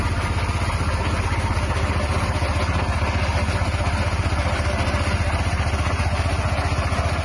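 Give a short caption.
A 5.5 hp petrol engine running steadily, driving a horizontal screw-type pellet extruder as feed mash is pushed through its die.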